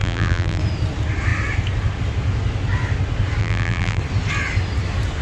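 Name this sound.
bird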